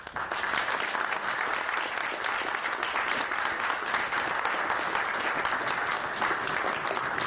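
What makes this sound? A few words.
applause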